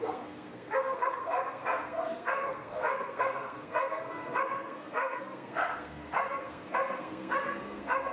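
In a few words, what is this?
dog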